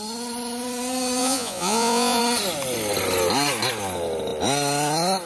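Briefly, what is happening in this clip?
Zenoah G320 two-stroke gas engine of a 1/5-scale Losi 5ive-T RC buggy running through a big-bore silenced exhaust.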